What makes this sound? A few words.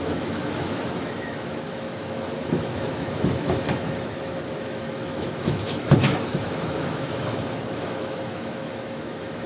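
metal clinks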